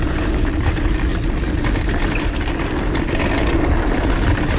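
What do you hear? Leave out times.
Mountain bike rolling down a dirt singletrack: a steady rush of tyre noise and wind on the microphone, with frequent rattles and clicks from the bike over roots and rocks.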